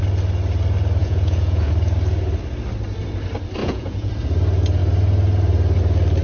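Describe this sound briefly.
A vehicle engine running steadily as it drives across the field.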